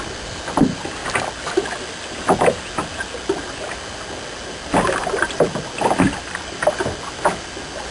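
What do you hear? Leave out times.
Small waves lapping and slapping irregularly against the hull of a small fishing boat, in short uneven splashes over a steady low wash.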